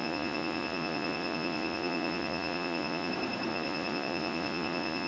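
Diode laser hair-removal machine firing in fast mode: a rapid, unbroken string of high beeps that marks the laser pulses, over the steady hum of the machine's cooling system.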